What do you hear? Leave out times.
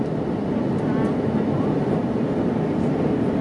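Steady engine and airflow noise inside a jet airliner's passenger cabin in flight, an even rushing hum that holds constant throughout.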